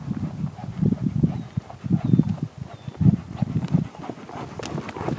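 Horse loping on soft sand and dirt: dull, muffled hoofbeats falling in groups at roughly one stride a second.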